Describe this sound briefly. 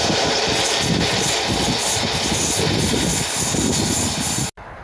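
A passenger train passing close at speed, cut off abruptly.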